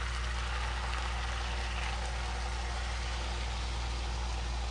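Goat chunks and onion sizzling steadily as they land in hot ghee and tikka masala paste in a wok, over a strong steady low hum.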